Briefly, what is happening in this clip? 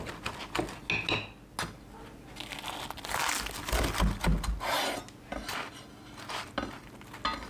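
Knife cutting through the crisp crust of a deep-fried stuffed flatbread: dense crackling and crunching in three spells.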